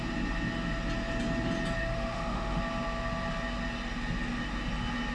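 Enviro EF-III pellet stove running its automatic startup with the pellets not yet lit: a steady mechanical hum from its blower motors, with several steady tones over it.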